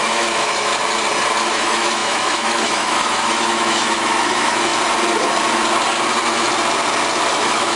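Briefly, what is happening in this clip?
Countertop blender running steadily, grinding ice cubes into a milk and ice-cream protein shake in its glass jar.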